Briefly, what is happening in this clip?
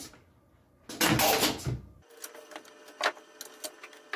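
Picture-framing underpinner driving V-nails into the corners of a glued wooden frame.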